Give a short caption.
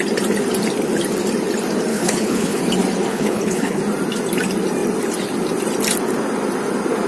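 Chicken broth poured from a stainless steel jug into a wok, splashing and dripping.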